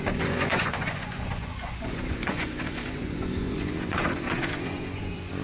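A dove cooing faintly in the background, with a few soft knocks.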